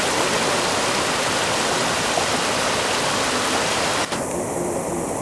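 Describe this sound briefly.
Rocky mountain river rushing over boulders and stones, a steady full hiss of white water.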